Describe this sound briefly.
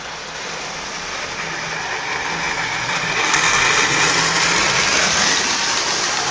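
Lionel 671 steam turbine O-gauge locomotive pulling a string of freight cars around the track: a steady rolling rumble and clatter of motor and wheels on the tinplate rails.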